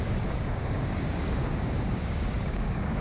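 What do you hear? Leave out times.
Kawasaki jet ski engine running hard.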